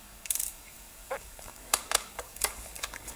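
Light, irregular clicks and scrapes of a small screwdriver and fingers working on a laptop's plastic and metal parts.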